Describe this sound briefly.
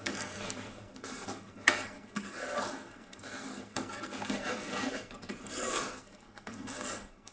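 A metal ladle stirring thick milk-and-millet kheer in a kadhai, scraping irregularly against the bottom and sides of the pan with occasional clinks.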